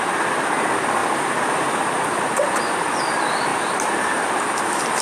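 Steady, even background noise with a thin high whine over it. There are a few short, soft clicks about two seconds in and again near the end, and a couple of faint quick chirps in the middle.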